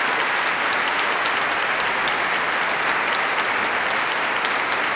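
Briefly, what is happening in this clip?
A large concert-hall audience applauding.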